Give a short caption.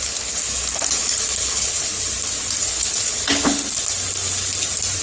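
Batter-coated bread sandwiches shallow-frying in hot oil in a pan.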